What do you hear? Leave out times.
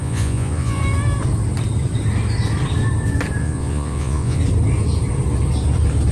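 A cat meowing a few short times in the background, over a steady low rumble and a thin, steady high whine.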